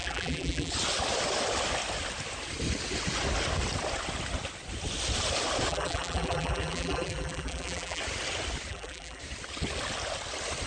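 Small Baltic Sea waves breaking and washing up a sandy, pebbly shore, with two clear surges about four seconds apart. Wind buffets the microphone as a low rumble underneath.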